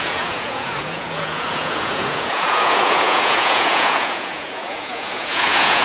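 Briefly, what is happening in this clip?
Small sea waves breaking on a sandy shore.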